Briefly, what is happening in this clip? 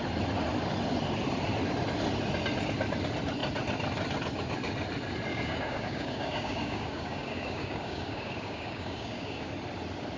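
Double-stack intermodal well cars rolling past on welded rail: a steady rumble and rattle of wheels and couplings, with faint high wheel squeal at times.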